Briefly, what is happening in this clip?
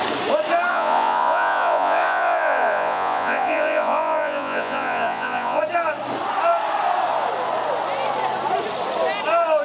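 Motorhome engines running in a demolition derby, under an announcer's voice over the loudspeakers.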